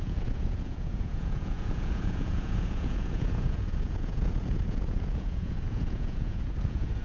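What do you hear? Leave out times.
Wind rushing over the microphone on a Yamaha Tracer 7 under way, with the bike's 689 cc parallel-twin engine running underneath.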